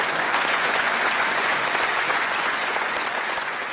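Audience applauding, a dense patter of clapping that slowly grows quieter.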